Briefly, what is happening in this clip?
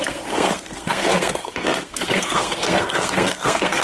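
Close-miked crunching and chewing of shaved ice dusted with matcha powder: a dense, unbroken run of sharp crackling crunches as the ice is bitten and broken between the teeth.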